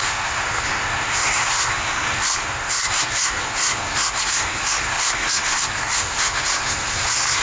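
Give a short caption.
Cloth rod sleeve being handled as a two-piece surfcasting rod is drawn out of it.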